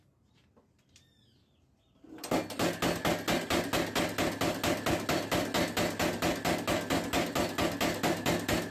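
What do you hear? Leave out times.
Power hammer pounding a heated steel bearing race held in tongs, drawing it out into a knife blank.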